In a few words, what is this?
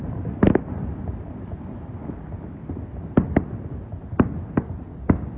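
fireworks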